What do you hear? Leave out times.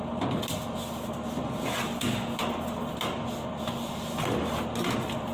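Irregular scraping and knocking of a hand tool on a metal kitchen exhaust hood while grease is cleaned from the ducting, over a steady hum.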